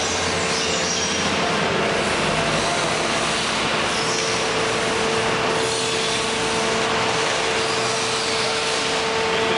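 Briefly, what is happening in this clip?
Counterbalance forklift running steadily as it manoeuvres with a bale clamp, with a constant mechanical hum.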